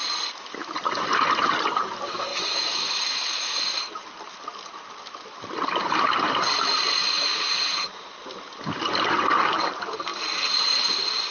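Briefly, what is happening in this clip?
Scuba diver breathing through a regulator.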